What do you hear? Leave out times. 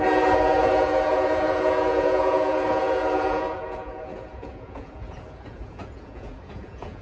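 Nathan K5L five-chime air horn on a moving locomotive sounding the grade-crossing signal.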